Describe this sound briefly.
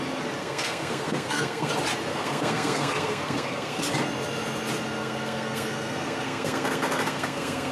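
Small objects being handled and shifted while someone rummages through a cluttered desk: irregular clicks, knocks and light clatter.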